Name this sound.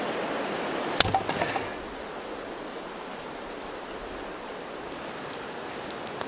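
river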